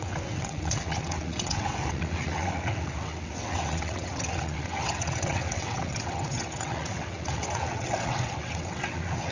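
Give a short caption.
Custard mixture poured slowly into hot milk in a steel pot while a metal spoon stirs it, scraping and clicking against the pot, over a steady low hum.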